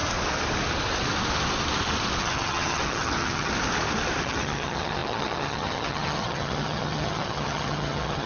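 Park fountain's water jets splashing into their pool: a steady hiss of falling water that swells a little in the middle and eases off toward the end.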